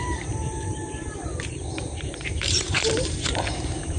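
Rural outdoor ambience: steady high insect buzzing and low wind rumble on the microphone, with a faint whistled bird call in the first second. About three seconds in comes a brief, louder burst of rustling and clicks.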